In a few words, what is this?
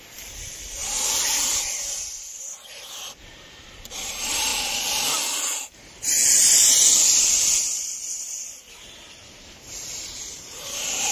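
goose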